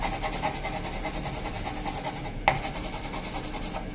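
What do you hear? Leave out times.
A soft 6B graphite pencil shading on drawing paper: a faint, quick back-and-forth scratching of many short strokes.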